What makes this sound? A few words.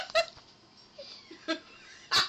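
human voice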